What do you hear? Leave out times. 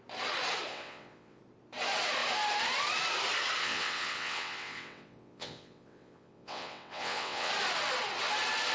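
Hand drill running in several separate bursts, a stubby pilot bit boring into a wooden propeller hub.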